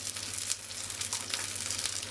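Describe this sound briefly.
Atsuage (thick fried tofu) cubes sizzling and crackling steadily in hot oil in a frying pan. A few soft knocks come as the pieces are turned with cooking chopsticks.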